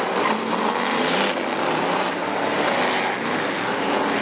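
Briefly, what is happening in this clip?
A field of supermodified speedway cars' V8 engines running hard at racing speed: a loud, steady wall of engine noise, with engine pitches bending up and down as cars pass and lift for the turns.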